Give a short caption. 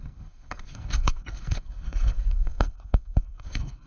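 Sharp clicks and knocks from a plastic water bottle being handled.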